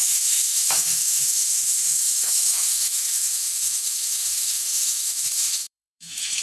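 Butter melting and sizzling in hot oil in a frying pan, a steady hiss that cuts out completely for a moment about five and a half seconds in.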